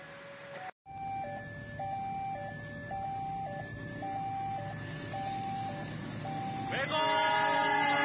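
Level-crossing warning bell sounding an alternating two-tone alarm, switching tones about twice a second, which signals that a train is approaching. About seven seconds in, the KAI diesel locomotive sounds a long horn of several tones at once, a warning to a motorcyclist crossing just ahead of it.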